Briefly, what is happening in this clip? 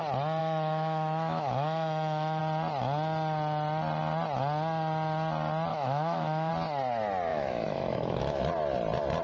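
Stihl MS 381 two-stroke chainsaw cutting through a mahogany log under load.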